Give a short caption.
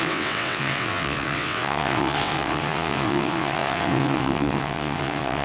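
Audi R8 V10 Plus's naturally aspirated 5.2-litre V10 running steadily on a chassis dyno, not revving, under a constant rushing noise.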